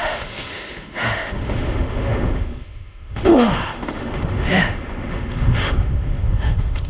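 Mountain bike riding down a dry dirt trail: a steady low rumble of wind on the body-mounted camera and tyre noise starts about one and a half seconds in. Before that, brush rustles, and the rider's short falling-pitch breaths or grunts come twice midway.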